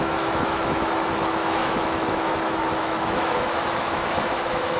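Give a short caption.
VDL SB120 Wright Cadet single-deck bus under way, heard from on board: a steady engine drone mixed with road noise.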